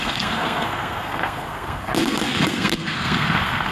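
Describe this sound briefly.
Aerial fireworks going off: an irregular run of sharp bangs from launches and bursts.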